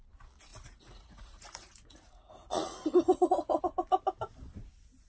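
A woman's voice, just after a long swig from a bottle: a sharp breath, then about a second and a half of rapid pulsing vocal sound.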